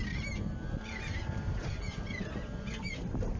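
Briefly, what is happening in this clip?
Gulls calling over and over in short hooked cries, over a steady low rumble of wind and water.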